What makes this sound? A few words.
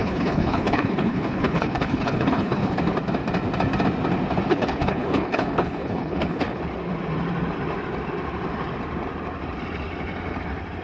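steam train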